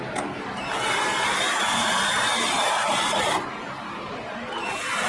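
Handheld power drill boring through a printed circuit board in two runs: a steady whine of about three seconds starting about half a second in, then a shorter burst near the end.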